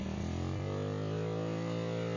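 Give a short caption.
Small motor scooter engines passing close by and revving, their pitch rising and falling several times.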